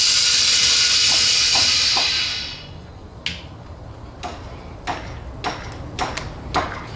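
Pressurized abrasive blaster nozzle letting out a loud hiss of compressed air, which fades out about two and a half seconds in. Then comes a string of sharp clicks, roughly two a second.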